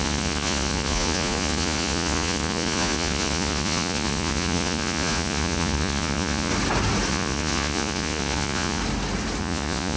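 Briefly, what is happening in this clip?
WashTec SoftCare2Pro rollover car wash running: a dense rush of water and washing noise over the steady hum of the machine's motors.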